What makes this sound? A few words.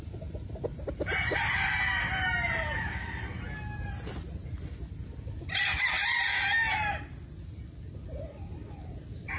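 rooster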